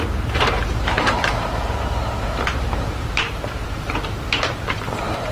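Scattered small clicks and taps of hands working a radiator hose clamp onto a motorcycle radiator hose, with one sharper click about three seconds in and a few more close together near the end.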